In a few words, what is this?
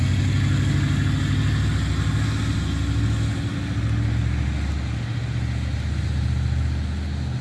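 vehicle engine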